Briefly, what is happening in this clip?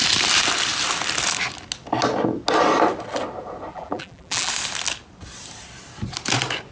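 Small clear plastic bags of diamond painting drills crinkling and rustling in irregular bursts as they are handled and torn open.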